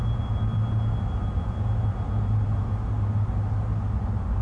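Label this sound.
bell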